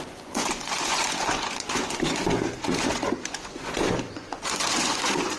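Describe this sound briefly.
Plastic packaging bags crinkling and rustling as stainless steel mixer-grinder jars are unwrapped.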